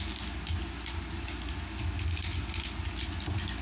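Plastic parts of a Hasbro Transformers Combiner Wars Streetwise figure clicking as it is handled and its pieces are pressed into place to finish its car mode. The clicks are irregular, with a quick cluster a little past halfway, over a low steady rumble.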